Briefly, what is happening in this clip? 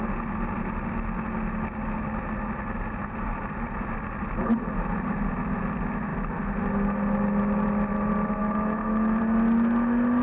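Lamborghini Gallardo LP 570-4 Superleggera's V10 engine running hard, heard close up, its pitch climbing under acceleration several times and dropping back each time, with steadier cruising between. The sound echoes off the tunnel walls.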